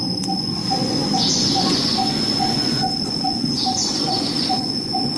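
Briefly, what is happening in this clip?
Insect chorus: a steady high-pitched insect drone.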